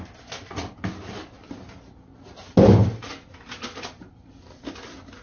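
Paper and cardboard rustling and handling sounds during unboxing, with one loud thump about two and a half seconds in as the boxes are moved.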